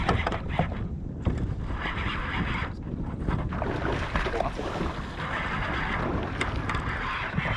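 Wind rumbling on the microphone, with water splashing in irregular patches as a hooked musky thrashes at the surface.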